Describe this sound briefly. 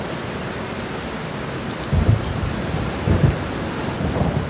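Steady rain with rolls of thunder.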